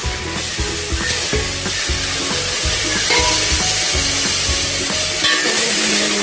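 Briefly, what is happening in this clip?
Chopped onions dry-frying without oil in a hot stainless steel pan with whole spices, a steady sizzle. A steel ladle stirs them, with frequent clicks and scrapes against the pan.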